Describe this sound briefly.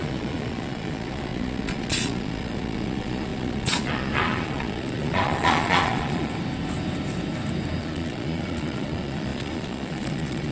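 Clear plastic packing film crinkling and rustling as toilet tissue rolls are bagged at a small bag-sealing machine, with a few sharp clacks from the sealer. Under it runs a steady machine hum.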